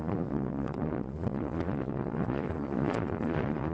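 Wind buffeting the camcorder's microphone, a steady low rumble.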